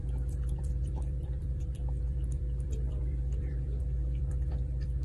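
A cat eating shredded chicken from a plate: wet chewing and lapping, heard as many small irregular clicks. A steady low hum sits underneath.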